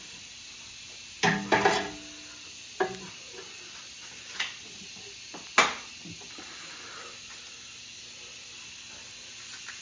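A few scattered metal clinks and knocks as rear suspension parts are handled, over a steady background hiss. The loudest is a clatter with a short ring at about one and a half seconds in, followed by two small clicks and one sharp knock about six seconds in.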